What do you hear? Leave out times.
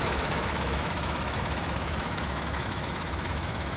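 1974 Ford feed truck's engine idling steadily, a deep even running sound, a little quieter in the latter part.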